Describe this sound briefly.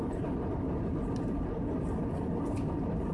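Steady cabin noise of an Airbus A320 in cruise, heard from a window seat: the drone of the jet engines and the rush of air along the fuselage, with a few faint steady hums mixed in.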